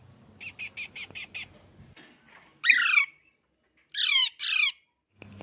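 Young parakeet chicks calling while being hand-fed: a quick run of short, quiet chirps about half a second in, then three loud, harsh squawks that slide down in pitch in the second half.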